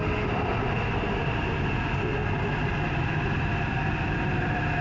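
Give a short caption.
Taipei Metro C371 metro train heard from inside the car as it slows into a station: continuous wheel-on-rail rumble with a steady high whine.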